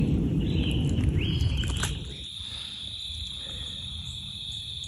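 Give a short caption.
Woodland ambience.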